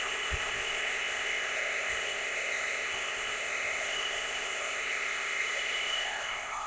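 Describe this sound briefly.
Small handheld electric blower switching on and spinning up to a steady motor whine over a rush of air, blowing wet acrylic pour paint outward across a tile.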